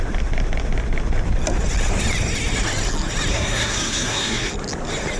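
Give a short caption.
Wind buffeting the microphone with a low rumble and water splashing around a sea kayak.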